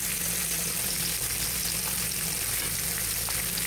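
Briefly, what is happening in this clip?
Chicken pieces sizzling as they fry in oil in a flat pan, with a few light clicks of metal tongs turning them.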